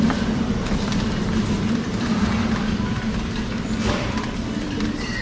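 Shopping cart rolling steadily over a tiled supermarket floor, its wheels and wire basket giving a low, continuous rattling rumble.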